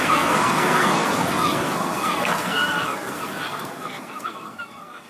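The soundtrack's closing fade: a wash of sound dotted with many short, rapid chirping glides like bird calls, growing steadily quieter until it fades out to silence at the very end.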